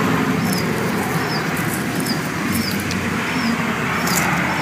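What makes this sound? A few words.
bird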